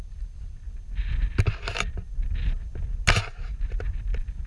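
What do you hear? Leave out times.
Wind rumbling on the microphone of a camera riding on a walking camel's saddle, with sharp knocks and clicks from the saddle and mount.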